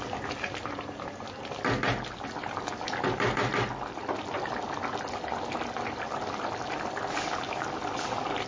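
Chicken curry boiling vigorously in an aluminium pot: a steady bubbling and popping of thick sauce. A couple of sharp knocks come about one and a half seconds in, and a quick run of four more follows around three seconds in.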